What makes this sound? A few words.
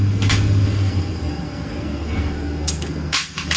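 hammer and punch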